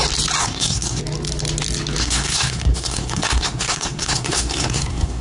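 Foil wrapper of a baseball card pack being torn open and crinkled by hand: a run of irregular crackles that thins out near the end.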